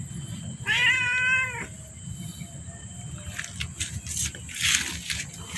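Domestic cat meowing once, a single wavering meow about a second long, followed by a few faint rustling noises.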